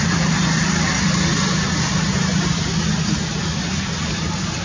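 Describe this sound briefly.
A motor-vehicle engine idling, a steady low hum under a constant hiss of background noise.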